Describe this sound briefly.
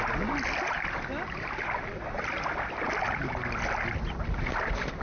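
Gusty wind on the microphone and choppy lake water.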